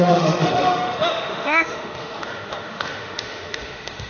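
A man's voice calling out in a sports hall, then a short rising squeak a little under two seconds in, followed by scattered light slaps and knocks from grapplers moving on a wrestling mat.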